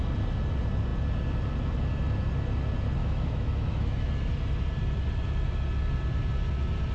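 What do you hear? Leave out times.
Helicopter cabin noise in flight: a loud, steady low drone of rotor and engine, with a faint steady high whine over it.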